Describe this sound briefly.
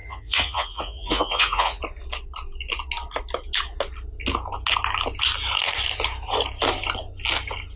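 Close-miked biting and chewing of ice cream bars with hard chocolate coatings: many sharp cracks and crunches of the shell as it breaks, in bursts with short pauses between bites, and moist chewing between them.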